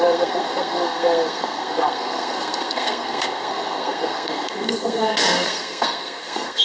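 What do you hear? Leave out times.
Steady outdoor noise with people's voices faintly in the background and a few sharp clicks.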